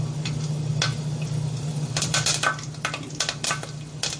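Curry leaves and cumin seeds spluttering in hot oil in a cooking pot: irregular sharp crackles and pops, bunched in clusters about two and three and a half seconds in, over a steady low hum.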